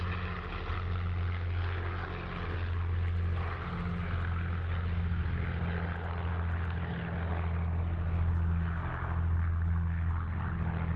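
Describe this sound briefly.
Avro Lancaster bomber's four Rolls-Royce Merlin V12 engines droning in a low pass overhead.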